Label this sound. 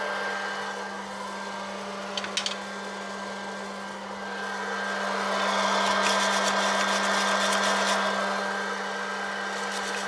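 popcorn popper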